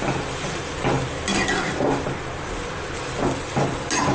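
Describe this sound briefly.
Steel spatula stirring and scraping mashed potato and vegetable samosa filling in a steel kadai, with scattered sharp scrapes and clicks against the pan over a faint sizzle.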